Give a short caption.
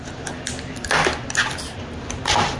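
Unboxing noises: a cardboard shipping box being opened.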